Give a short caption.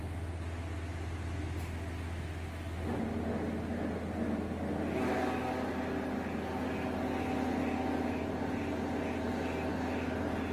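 Machinery of a plastic granule-making extruder line running: electric motors and gearboxes humming steadily.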